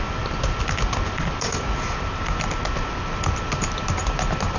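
Typing on a computer keyboard: a run of irregular quick key clicks, with a couple of louder strokes about one and a half seconds in.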